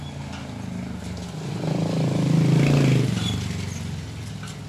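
A motor vehicle engine passing by, its low hum swelling to its loudest about three seconds in and then fading away.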